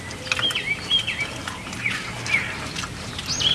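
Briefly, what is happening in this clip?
Birds singing, with many short rising-and-falling calls, and a few sharp clicks.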